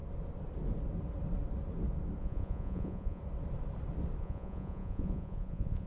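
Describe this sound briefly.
Limited Express Kamui train running, heard from inside the carriage: a steady low rumble with scattered clicks and knocks.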